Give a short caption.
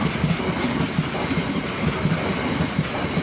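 Empty biomass hopper wagons of a freight train rolling past, their wheels clattering rhythmically over the rail joints. A thin, steady high-pitched tone runs under the clatter.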